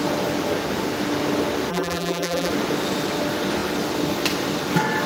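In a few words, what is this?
machinery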